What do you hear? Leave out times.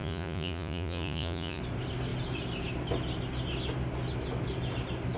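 A brooder of young chicks peeping continuously, many short high peeps overlapping, over a steady low hum.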